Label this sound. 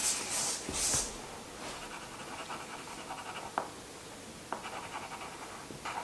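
pencil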